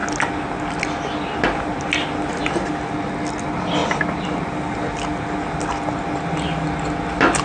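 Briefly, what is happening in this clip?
Eating with the hand: fingers squishing and mixing rice on a plate, and chewing with many short wet mouth clicks, over a steady low hum.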